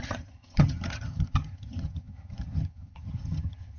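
A hard plastic LOL Surprise ball being twisted and pried open, with a loud knock about a second in as it comes apart, then scattered plastic clicks and rustling as the halves and wrapped contents are handled.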